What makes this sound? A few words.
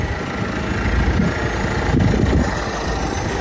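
car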